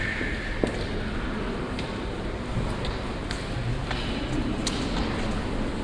Hauptbahnhof Trier, Deutschland - hall ambience
waiting for departure at Trier main station.
(Sony D50, OKM2)
4 March 2014, ~15:00